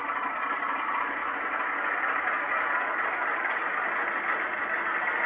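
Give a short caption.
Recorded diesel engine running sound from the DCC sound decoder of an O gauge model diesel locomotive, played through the model's small speaker.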